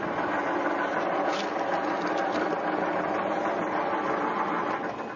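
Stainless-steel vegetable dicing machine running as it dices red onion, a steady mechanical noise; the noise drops away near the end.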